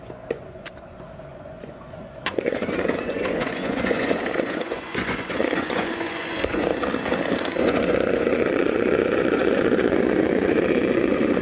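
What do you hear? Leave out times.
Electric hand mixer running, its wire beaters whipping eggs and sugar in a bowl to beat them pale and thick.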